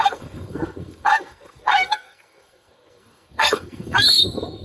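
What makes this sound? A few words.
dog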